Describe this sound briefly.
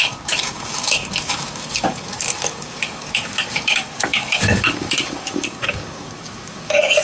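Metal fork clicking and scraping against a glass jar and a plate in irregular light taps, while salad leaves and food rustle and slide out of the jar onto the plate.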